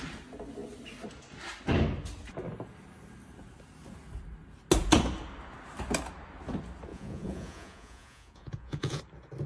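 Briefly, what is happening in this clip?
Car interior disassembly: knocks and clunks of seats and plastic trim being handled, broken by a few short runs of a cordless drill.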